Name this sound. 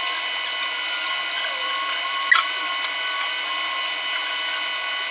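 soldering iron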